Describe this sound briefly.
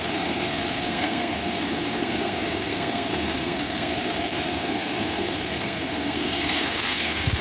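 Sliced mushrooms sizzling in a frying pan on a two-burner camp stove.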